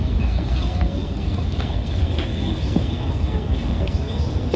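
Birds chirping in many short, quick notes in the trees, with a few footsteps clicking on stone paving.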